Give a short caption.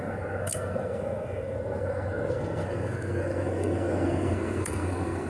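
A vehicle passing by.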